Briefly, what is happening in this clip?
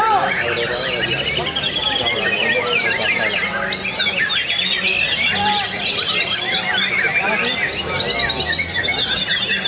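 Several caged white-rumped shamas (murai batu) singing at once, a dense, continuous tangle of overlapping rapid whistles, chirps and trills, with a murmur of human voices underneath.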